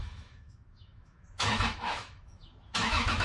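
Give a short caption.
Car engine cranked by its starter in two short tries.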